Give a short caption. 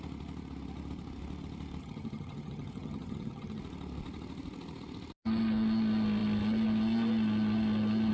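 22 cc petrol two-stroke engine of a large radio-controlled model plane running at high throttle with a steady note.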